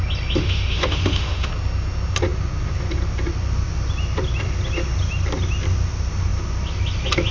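Small songbirds chirping in quick runs of short high notes, three runs in all, with a few sharp taps in the first few seconds, over a low steady background rumble.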